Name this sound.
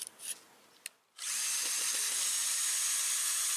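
drill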